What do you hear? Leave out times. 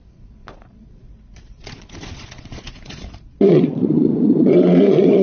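Lion roaring.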